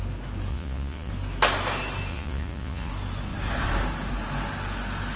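Steady low drone of an idling engine, with one sharp metallic clank about one and a half seconds in.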